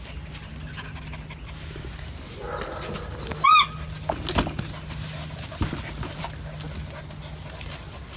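German Shepherd puppy giving a single short, high yip about three and a half seconds in, followed by a few light clicks of paws on concrete.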